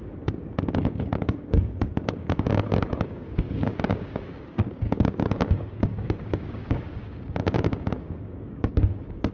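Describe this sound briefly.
Fireworks display.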